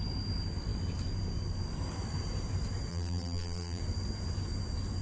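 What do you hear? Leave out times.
Steady outdoor background noise: a constant low rumble with a thin, steady high-pitched whine over it.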